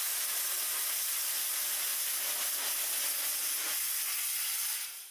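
Steady loud hiss of steam from the open firebox of Milwaukee Road 261 while its coal stoker runs, the stoker's steam jets blowing coal across the fire. The hiss dies away near the end as the stoker is shut off.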